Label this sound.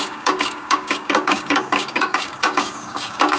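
hand tools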